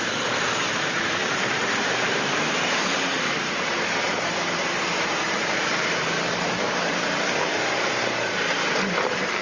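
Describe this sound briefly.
Off-road 4x4's engine working under load.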